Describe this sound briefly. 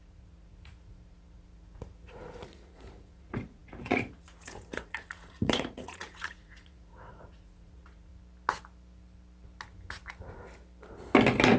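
Handling noise from gloved hands working model rocket parts: scattered rustles, taps and light knocks.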